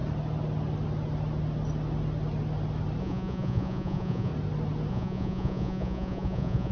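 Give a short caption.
Steady low hum of a standing diesel passenger train, heard from inside the carriage doorway and aisle.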